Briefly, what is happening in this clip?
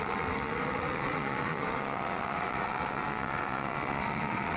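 Sport motorcycle engine running hard at track speed, its pitch rising and falling as the rider works through the revs, over a steady rush of wind noise.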